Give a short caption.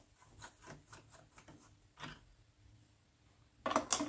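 Long screwdriver turning out a screw from the plastic speedometer cover of a Honda Scoopy-i scooter: a run of faint scraping clicks.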